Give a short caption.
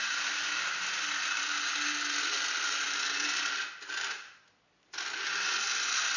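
Lionel #3360 Burro Crane's small electric motor and gear train whirring steadily with a ratcheting gear chatter.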